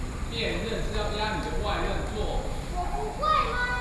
大同鄉崙埤村, Yilan County - Children and teachers
Children and teachers, Children are learning inline wheels, Traffic Sound, At the roadside
Sony PCM D50+ Soundman OKM II